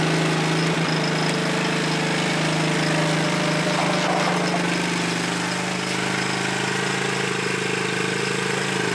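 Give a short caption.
1992 Suzuki King Quad 300's air-cooled single-cylinder four-stroke engine idling steadily.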